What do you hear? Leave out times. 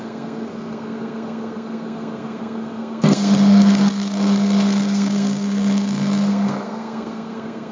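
Electric arc welding on a steel frame.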